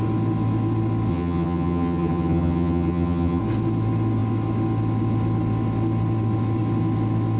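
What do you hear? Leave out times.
Boeing 767's turbofan engines running steadily at climb power just after takeoff, heard inside the cabin by the wing: an even drone with a few held tones over a low rumble and rushing air.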